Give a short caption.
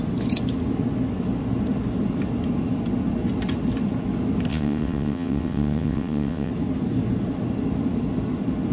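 Steady low machine hum, with a few faint, scattered clicks of small parts being handled inside the opened mouse shell.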